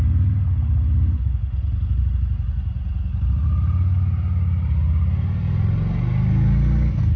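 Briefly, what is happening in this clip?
Motorcycle engine running as the bike pulls away down a gravel drive.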